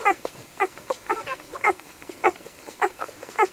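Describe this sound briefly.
Newborn cream kelpie puppies nursing.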